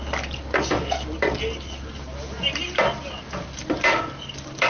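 Wooden spatula stirring and tossing lo mein noodles in a square pan over a low frying sizzle, with several sharp knocks and scrapes as the spatula hits the pan.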